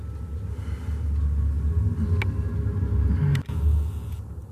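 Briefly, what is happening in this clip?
Wind buffeting the camera microphone, a low rumble that surges and drops unevenly, with a few sharp clicks.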